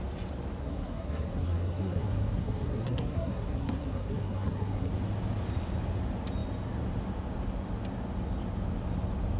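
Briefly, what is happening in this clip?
Steady low rumble of a car's engine and tyres heard from inside the cabin while driving slowly.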